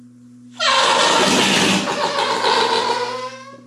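Oversized whoopee cushion being flattened, letting out its air in one long raspy fart noise. It starts about a second in, sags slightly in pitch and fades out after about three seconds. The noise is a little disappointing, not very good.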